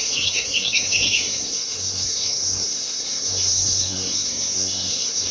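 Chorus of Brood X periodical cicadas: males singing their mating call, a steady, loud, shrill drone. A quick run of short, lower chirps sounds near the start.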